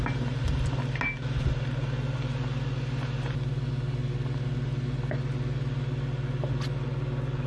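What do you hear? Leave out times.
Soy-sauce braising liquid for quail-egg jangjorim boiling in a pot, bubbling over a steady low hum. Several sharp knocks of a utensil against the pot.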